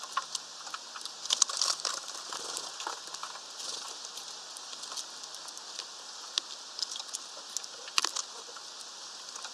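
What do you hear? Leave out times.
Greenfinches and great tits pecking at peanuts through a wire-mesh feeder and scrabbling on the perch branches. Many small, irregular taps and rustles, with a few louder flutters of wings now and then.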